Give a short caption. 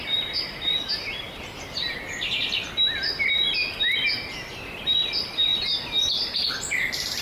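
Songbirds chirping and singing, several calls overlapping.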